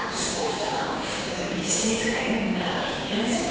Ambiance of one of the biggest train station of Brussels : the Bruxelles-Midi (french) or Brussel-Zuid (dutch). A walk in the tunnels, platform, a train leaving to Nivelles, escalator, the main station and going outside to Avenue Fonsny road.